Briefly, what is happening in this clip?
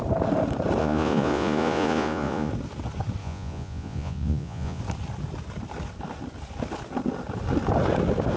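Wind rushing over the microphone of a camera carried by a skier.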